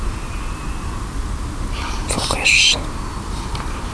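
A brief whispered, hissing breath-sound from a person close to the microphone, about two and a half seconds in, over a low steady rumble.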